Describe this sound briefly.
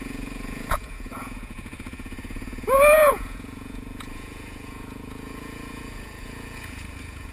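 Suzuki DR-Z dual-sport motorcycle's single-cylinder engine running at low speed on a rough track.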